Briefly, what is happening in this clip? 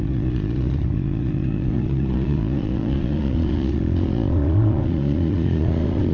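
Apollo RFZ pit bike's single-cylinder four-stroke engine running hard under a moving rider, its pitch rising and falling again and again as the throttle is opened and closed and the gears change. Wind rushes over the helmet microphone throughout.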